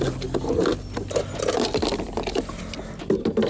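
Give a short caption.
Irregular knocks, clicks and rattles from gear being handled in a boat, coming in clusters.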